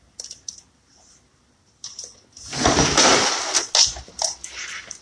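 Handling noises close to the microphone: a few light clicks, then a loud rustling scrape lasting just over a second, followed by several sharp clicks and taps.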